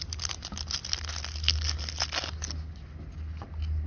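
Thin clear plastic bag crinkling and crackling as a small camera battery is pulled out of it, with dense crackles for the first few seconds and then only a few faint ticks. A steady low rumble runs underneath.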